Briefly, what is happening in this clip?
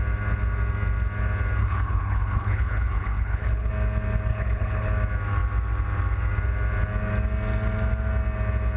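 Polaris RMK snowmobile's two-stroke engine running hard and steady, its pitch drifting slightly up and down with the throttle, under a heavy rumble of wind and track noise.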